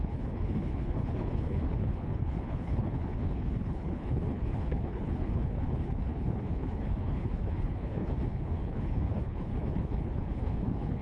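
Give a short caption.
Steady wind rumble on the microphone and road noise from an Alfa Romeo 33 driving along an open road, with no change in engine speed.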